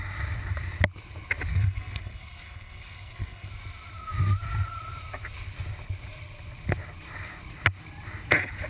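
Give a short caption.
Kiteboard skimming and slapping over sea chop with wind buffeting the microphone: a constant low rumble broken by irregular thumps and splashes.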